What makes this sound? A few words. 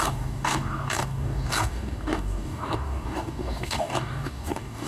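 chewing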